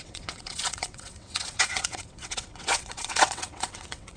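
Wrapper of a Bowman baseball card pack being torn open and crinkled by hand: a quick run of sharp crackles, loudest about two and three seconds in.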